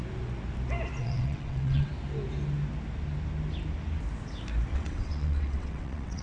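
Low, steady outdoor rumble that swells about one and a half seconds in, with a few short, faint bird calls over it.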